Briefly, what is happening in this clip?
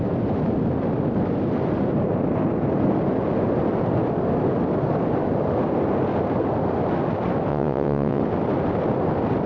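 Strong wind blowing across the microphone, mixed with the rush of heavy seas breaking along a tanker's hull. The noise is loud and steady, with no distinct single events.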